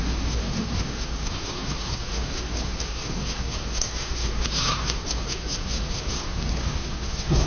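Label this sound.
paintbrush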